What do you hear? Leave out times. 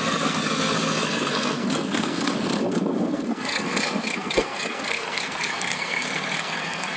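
Diesel engines of a backhoe loader and a Mahindra Arjun Ultra-1 605 DI tractor running, the loader working its bucket to load soil into the tractor's trolley.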